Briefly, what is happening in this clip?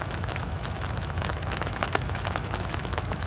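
Steady rain falling.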